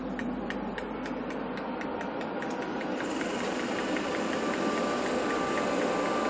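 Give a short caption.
Standing British AC electric locomotive running its equipment.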